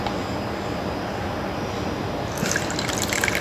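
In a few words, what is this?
pouring liquid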